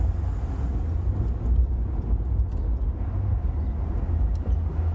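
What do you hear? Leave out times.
Low, steady engine and road rumble inside a Ford Crown Victoria's cabin as its V8 drives in stop-and-go city traffic.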